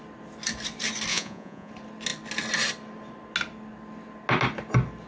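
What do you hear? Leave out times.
Metal parts of a KAC M110 rifle's action being worked by hand as the rifle is opened up: two stretches of scraping and sliding.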